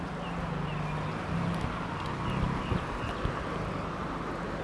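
Street traffic: car engines running and tyres on the road, a steady low hum under a broad noise. A bird chirps repeatedly, a couple of times a second, over the first three seconds or so.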